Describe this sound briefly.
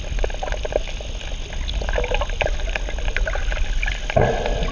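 Muffled underwater sound heard through a GoPro housing.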